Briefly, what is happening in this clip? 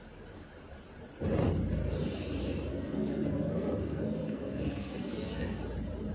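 Running noise inside a NEFAZ 5299 city bus on the move, its Mercedes-Benz M906 LAG compressed-natural-gas engine and the road giving a steady low rumble.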